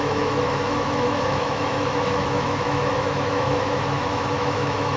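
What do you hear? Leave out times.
Butterfly Rapid Plus induction cooktop running while it heats a steel mug: a steady hum from its cooling fan and coil.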